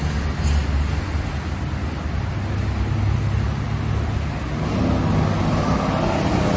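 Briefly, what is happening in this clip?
A motor vehicle passing close by.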